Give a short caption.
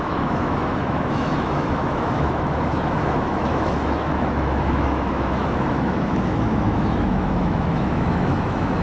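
Pair of Class 59 diesel locomotives running light, their EMD two-stroke V16 engines droning steadily as they pull away.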